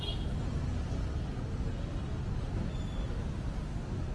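City street traffic: a steady low rumble of passing vehicles and motorcycles, with two short high chirps right at the start.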